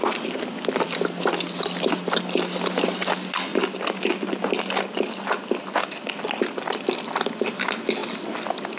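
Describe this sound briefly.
A person biting into and chewing a homemade shawarma in flatbread, close-miked: a steady run of short wet mouth clicks and smacks, with a few louder bites scattered through.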